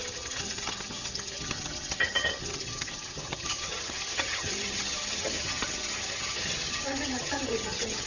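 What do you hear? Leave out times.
Vegetables frying in oil in an aluminium kadhai, sizzling steadily.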